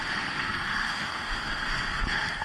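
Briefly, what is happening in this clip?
Mountain bike descending a dirt singletrack, heard from a camera mounted on the rider or bike: a steady rush of tyre noise and wind, with frequent sharp knocks and rattles of the bike over bumps in the trail.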